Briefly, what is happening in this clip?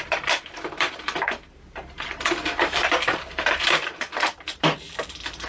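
Clear plastic packaging crinkling and crackling in irregular bursts as action figures are pulled from their plastic bags and trays.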